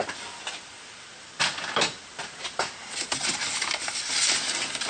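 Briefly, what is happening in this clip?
Hand ratchet clicking in quick runs as bolts are turned out.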